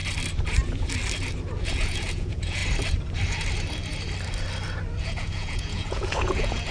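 Baitcasting reel being cranked, its gears whirring unevenly, over a steady low hum.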